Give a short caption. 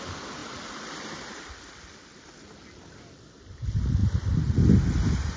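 Small waves lapping and washing onto a sand and pebble shore, a soft steady hiss.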